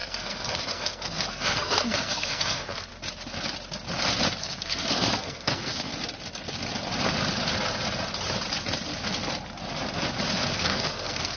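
Pelleted horse bedding poured from a plastic-lined sack into a plastic litter tub: a continuous irregular rattle and crackle of pellets, with the plastic bag crinkling.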